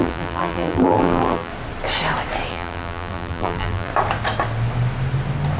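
A sharp knock, then rustling and a few light clicks and knocks as an empty Seth Thomas Adamantine mantel clock case, its clock works removed, is lifted and handled, with a soft whispered voice underneath.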